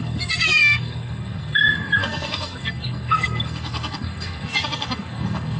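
Newborn goat kid bleating: one high, wavering bleat about half a second in, then a shorter, thinner call about two seconds in.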